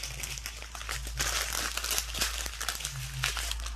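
Thin plastic resealable drill packets from a diamond painting kit crinkling as they are handled, a dense irregular crackle that gets louder after about a second.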